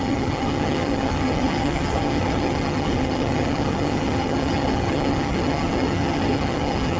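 Steady machine hum made up of several constant low tones that do not change. A faint short rising squeak comes near the end.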